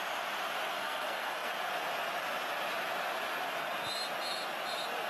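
Football stadium crowd's steady din, many voices blended into one even noise, with a few faint short high whistles about four seconds in.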